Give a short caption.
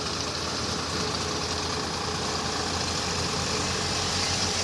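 Sonalika DI 740 tractor's diesel engine running steadily on the road, heard from the driver's seat, with a steady hiss over the engine's low hum.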